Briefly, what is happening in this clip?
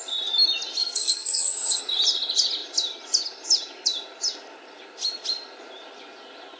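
Spring dawn chorus: several songbirds singing at once, with rapid trilled and chirping phrases following one another over a faint steady hiss.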